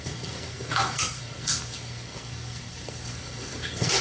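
A few short, soft handling noises as fingers press and shape Play-Doh modelling compound on a table, over a steady low hum. There are three quick ones about a second in and a slightly longer one near the end.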